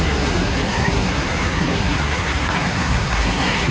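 Wet-street traffic ambience: a steady hiss of car tyres on rain-soaked road under a low traffic rumble.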